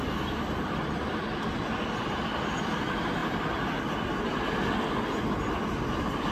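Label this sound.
rumble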